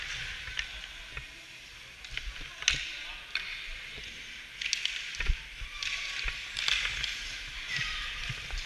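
Ice skate blades scraping and carving on a hockey rink, with sharp clicks of sticks and puck and a loud thump about five and a half seconds in. Faint distant voices of young players are heard near the end.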